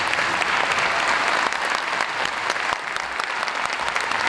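Audience applauding steadily, the dense clatter of many hands clapping at once.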